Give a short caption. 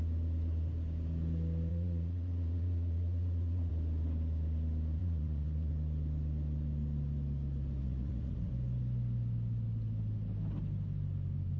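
Honda Civic EK coupe's four-cylinder engine, heard while driving.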